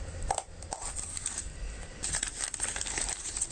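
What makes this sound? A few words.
plastic bag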